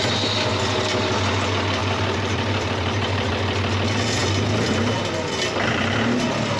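Engine idling steadily, with a brief louder, higher-pitched sound about five and a half seconds in.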